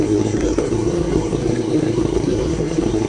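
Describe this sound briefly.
Inside a 1997 Mitsubishi Eclipse turbo on the move: a steady engine and road drone in the cabin.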